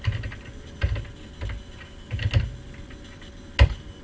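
Typing on a computer keyboard: irregular single key presses, with one sharp, much louder keystroke about three seconds in.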